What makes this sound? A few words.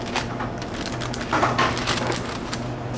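kitchen utensils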